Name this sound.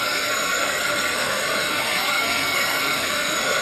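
heat gun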